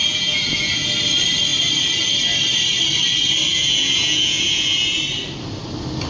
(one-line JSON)
{"title": "Stazione di Chiavari", "description": "an arriving trains futuristic fury...", "latitude": "44.32", "longitude": "9.32", "altitude": "6", "timezone": "Europe/Berlin"}